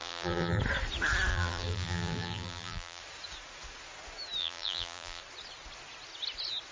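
Warthogs grunting, loudest about half a second in and stopping about two and a half seconds in. After that there is quiet outdoor background with a few faint bird chirps.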